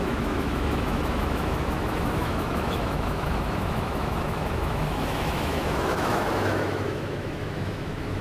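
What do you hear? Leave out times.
Street traffic.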